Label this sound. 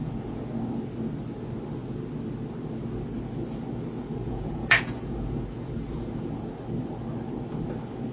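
eggshell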